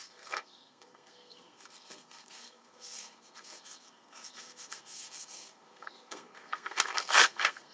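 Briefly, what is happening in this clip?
Paper rustling and crinkling as a sheet is handled and laid over a glued wooden board, with a few sharp knocks of pieces being handled.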